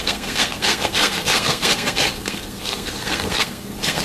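Stiff scrub brush stroked quickly back and forth over wet, fleece-like sofa cushion fabric, about three strokes a second.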